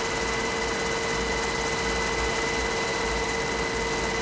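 Steady cabin noise of an HH-60G Pave Hawk helicopter in flight: an even rushing hiss with a constant whine held on a few fixed pitches.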